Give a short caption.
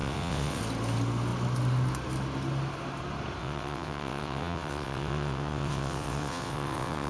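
A motor vehicle engine runs nearby over steady street traffic noise, its low hum drifting in pitch. Scattered rustles and clicks come from plastic bags being handled.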